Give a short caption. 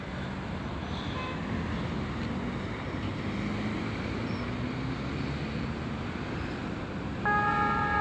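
Steady traffic noise.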